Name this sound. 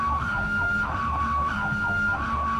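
ambulance siren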